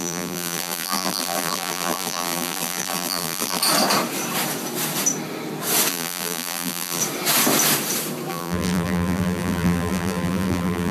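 Kitten rustling and crinkling loose toilet paper, a quick irregular run of paper noises and scratches. About eight and a half seconds in this gives way to a steady low hum.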